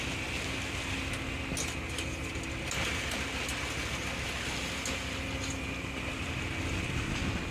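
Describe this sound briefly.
Fishing boat's engine running steadily with a constant hum, broken by a few sharp knocks.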